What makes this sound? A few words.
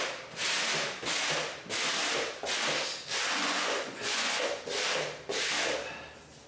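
broom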